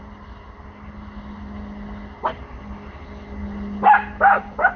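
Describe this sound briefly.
Pomsky puppy barking: short sharp barks, singly and in quick pairs and threes.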